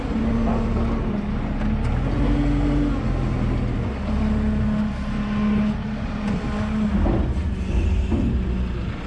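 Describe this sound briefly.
JCB 531-70 telehandler's diesel engine running, heard from inside the cab, with the revs rising and falling as it drives.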